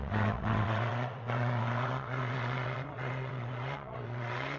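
An off-road 4x4's engine runs steadily under load as the vehicle drives past and pulls away up a slushy, muddy snow track. The engine note holds at an even pitch, with repeated surges of rushing noise over it.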